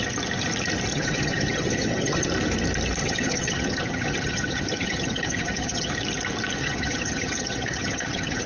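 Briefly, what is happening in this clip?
Aquarium water bubbling and trickling from the air stone and filter: a steady stream of small bubble pops and splashes, with a faint steady hum.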